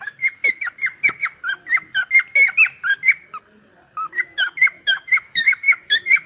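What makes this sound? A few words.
cockatiel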